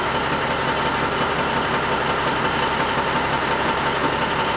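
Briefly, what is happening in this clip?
Semi tractor's diesel engine idling steadily.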